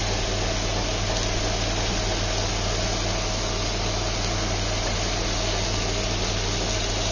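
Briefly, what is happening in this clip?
Chicken pieces and chopped tomato in spiced masala sizzling in a pan while being stirred with a metal spoon, which gives a few light clicks against the pan. All of this sits over a steady low hum.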